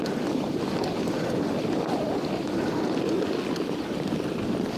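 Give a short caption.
Wind buffeting the microphone over the rolling noise of a 1991 Scott Montana mountain bike being ridden.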